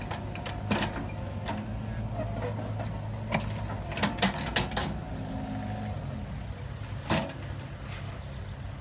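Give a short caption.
Diesel engine of a Cat 313B tracked excavator running steadily under working load, with several sharp metallic clanks.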